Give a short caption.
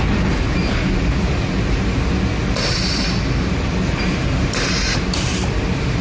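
Semi-automatic connector cable soldering machine at work: about eight short hissing bursts at irregular intervals over a steady low hum, as wires are soldered to the pins of a round military connector.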